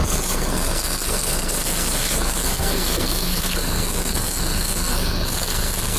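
Water jet from a hose spray wand hitting the spare tyre and rear of a 4WD, a steady hissing spray with water splashing off the car, rinsing the cleaner off the tyre.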